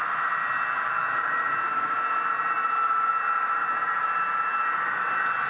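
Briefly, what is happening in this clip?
ESU H0-scale Class 66 model locomotive's sound decoder playing its diesel-engine running sound through the model's small onboard speaker while the locomotive drives. The sound is loud and steady, with a constant high whine.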